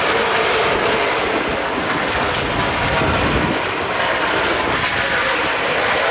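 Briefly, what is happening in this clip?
NASCAR Craftsman race trucks' V8 engines running at the speedway, a loud, continuous rush of engine noise, with wind buffeting the microphone.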